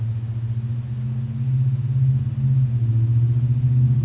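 A steady low drone that swells over the first couple of seconds and then holds, with a slight flutter.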